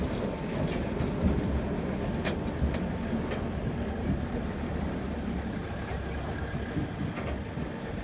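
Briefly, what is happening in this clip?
Massey Ferguson 285 tractor's four-cylinder diesel engine running under load as it pulls a trailer full of sugar beets, with the loaded trailer clattering as it rolls over gravel.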